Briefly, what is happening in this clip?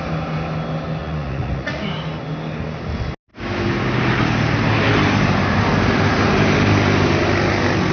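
Busy road traffic, with bus, truck and motorcycle engines running as vehicles pass.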